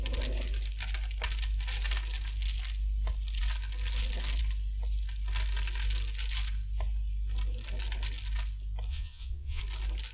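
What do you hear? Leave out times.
A run of short, irregular scraping and rustling noises over a steady low mains hum.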